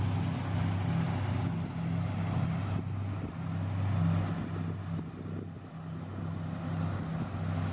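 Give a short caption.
A steady low engine drone, wavering in level, with wind gusting on the microphone.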